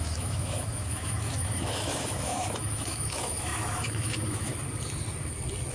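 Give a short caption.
A steady low rumble like a nearby engine running.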